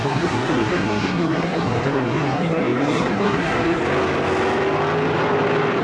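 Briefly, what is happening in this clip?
A pack of V8 race cars, winged supermodifieds and stock-bodied late models, running together in a heat race. The engine notes rise and fall in pitch in slow waves as the cars lap.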